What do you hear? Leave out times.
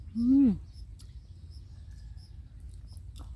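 Eating sounds.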